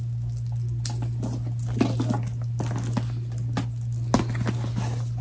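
Items being handled and packed into a coated-canvas tote: scattered light rustles and clicks, with a sharper click near the end, over a steady low hum.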